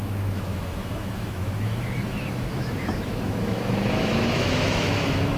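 Steady low hum of a vehicle engine running, with a rushing noise that swells and fades about four and a half seconds in, as of a vehicle passing.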